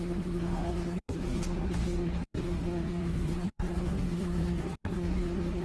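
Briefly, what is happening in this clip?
Pencil shading on paper, a soft scratchy rubbing, over a steady low electrical hum.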